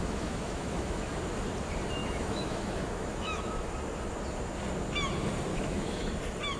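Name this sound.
bird calls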